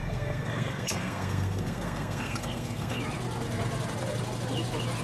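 Eating by hand from a steel plate: one sharp click about half a second in, over a steady low hum and faint bird chirps.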